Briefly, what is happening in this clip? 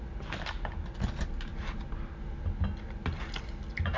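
Kitchen work sounds.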